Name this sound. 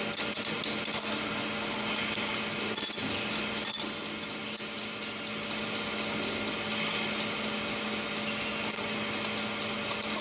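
metal plates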